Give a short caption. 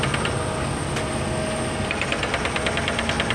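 Kobelco SK 260-10 excavator's diesel engine running steadily, with a rapid, even clatter over the engine note.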